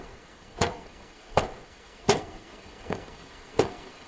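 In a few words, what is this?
footsteps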